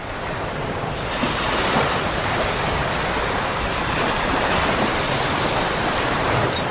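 Sea waves breaking and surf washing, a steady rushing. Near the end a loud, steady horn-like tone with many overtones comes in and holds for about a second.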